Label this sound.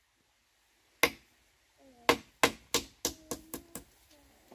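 tool strikes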